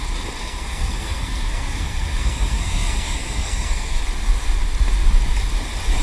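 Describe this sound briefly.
Wind rumbling on the microphone over a steady wash of choppy tidal water against a rock jetty.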